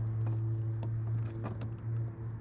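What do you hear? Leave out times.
A steady low mechanical hum throughout, with scattered short clicks and knocks from handling a freshly landed largemouth bass in a kayak.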